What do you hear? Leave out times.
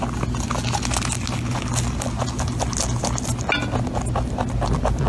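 White lop-eared rabbit chewing leafy greens up close: faint, rapid crunching clicks, with one sharper click late on. A low steady hum runs underneath.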